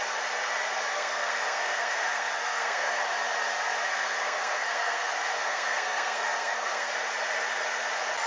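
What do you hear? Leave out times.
Hand-held hair dryer: a few clicks.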